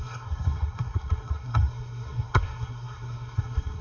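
Steady low room hum with a few sharp computer-keyboard key clicks, the clearest a little under two seconds in and again just under a second later.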